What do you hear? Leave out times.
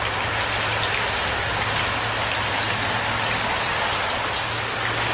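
Steady rain falling.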